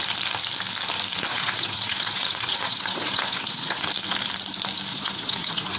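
Sliced shallots and Indonesian bay leaves frying in hot oil in a pan: a steady sizzle with frequent small crackles and pops.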